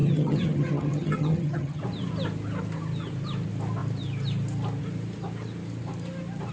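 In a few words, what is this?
chicken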